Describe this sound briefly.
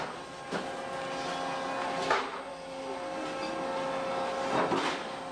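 Machinery aboard a fishing boat running with a steady hum, with irregular metallic clanks and knocks.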